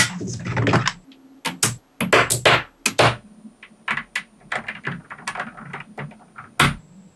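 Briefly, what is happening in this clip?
Small steel magnetic balls clicking and clattering as they snap onto each other.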